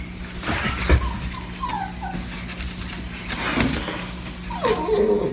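Dog whimpering in short, falling whines, with paws knocking and scraping at a cardboard gift box; a soft knock about half a second in, and the clearest run of whines near the end.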